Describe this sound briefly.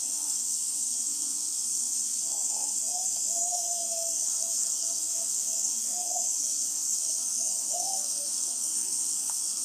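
A steady, high-pitched insect chorus with faint, distant voices murmuring underneath.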